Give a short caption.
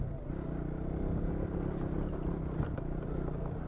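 KTM Duke 200's single-cylinder engine running steadily at low speed under way, with scattered knocks from the bike riding over a stony dirt track.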